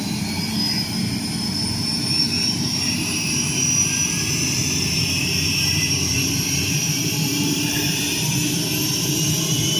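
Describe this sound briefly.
Light two-bladed helicopter spinning up on the ground after start-up: a steady low engine drone, with a whine that rises slowly in pitch as the rotor gathers speed.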